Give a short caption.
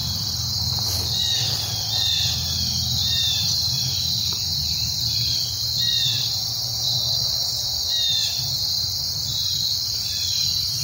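Steady, high-pitched chorus of insects trilling without a break, with scattered short chirps coming and going underneath.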